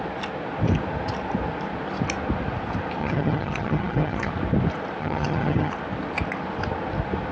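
Close-up eating sounds: chewing and wet mouth clicks, with fingers squishing and mixing rice and curry on a steel plate, as irregular small clicks and soft thumps over a steady background hiss.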